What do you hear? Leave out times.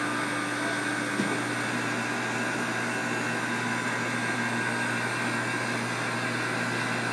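Steady machine hum and air-handling noise from snack-bar equipment: several steady tones over an even hiss.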